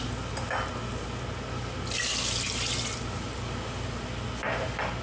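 Water just added to hot oil and fried lamb in an aluminium pressure cooker, bubbling and dripping over a steady low hum. A short hiss comes about one and a half seconds in, and a few light knocks sound against the pot, the loudest near the end.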